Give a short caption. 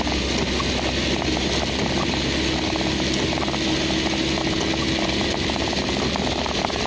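Car driving along a wet road in rain: a steady engine drone whose pitch drifts slightly, under continuous tyre and rain noise.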